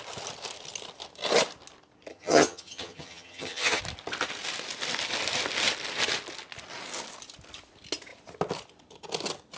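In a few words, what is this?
plastic bag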